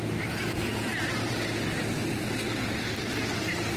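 Steady low drone of a distant motorboat engine across the water, with light wind on the microphone and faint far-off voices.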